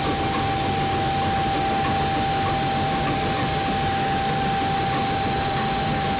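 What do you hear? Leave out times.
10-cylinder Stork-Werkspoor marine diesel engine running, loud and steady, heard up close in the engine room: a dense mechanical clatter with steady whining tones over it.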